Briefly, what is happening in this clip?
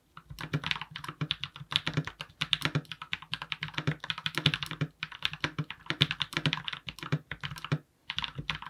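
Typing on a Glorious GMMK Pro mechanical keyboard with hand-lubed switches: a dense run of key clacks that breaks off briefly a few times.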